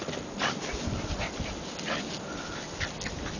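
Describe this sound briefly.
Rat terrier and pit bull play-fighting: scattered short, sharp dog sounds at irregular intervals, mixed with scuffling in dirt and grass.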